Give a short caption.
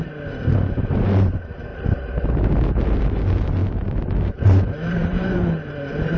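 Stihl FS 460 clearing saw's two-stroke engine revving up and down in repeated bursts as its circular blade cuts spruce saplings and undergrowth.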